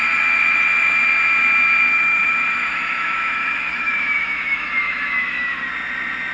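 HO-scale SD40-2 model diesel locomotive running under DCC sound, its decoder playing diesel engine sound through the model's small onboard speaker as a steady high whine. Over the last few seconds the pitch slides down and the sound eases off as the model slows.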